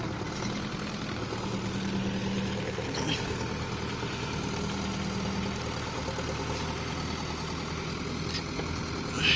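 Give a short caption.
JCB 3DX backhoe loader's diesel engine running steadily while the backhoe digs soil and swings a loaded bucket.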